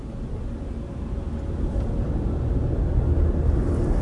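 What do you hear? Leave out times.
Low rumbling noise that grows steadily louder.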